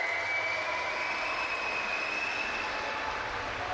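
Steady arena crowd noise: a continuous din of many spectators' voices, with a faint held shout or whistle-like tone above it.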